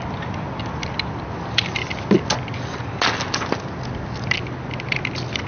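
Handling noise from a coil of stiff LMR-600 coax cable with a metal connector: a few scattered sharp clicks and clinks, the loudest about three seconds in.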